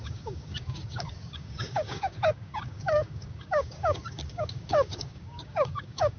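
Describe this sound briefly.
Grey francolin foraging on dry soil: many faint, light clicks and scratches as it pecks and steps over the clods.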